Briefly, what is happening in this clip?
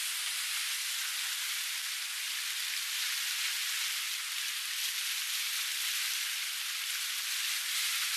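Steady hiss of rain.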